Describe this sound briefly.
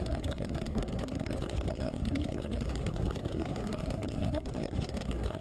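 Wind buffeting the camera's microphone as a mountain bike speeds downhill on a gravel track, with the tyres rumbling and the bike rattling over stones in a steady run of small clicks.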